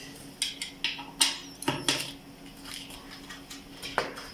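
Light metallic clicks and ticks of a folding Allen-key multi-tool working a screw on a bike's front light bracket, a handful of sharp ticks at irregular intervals.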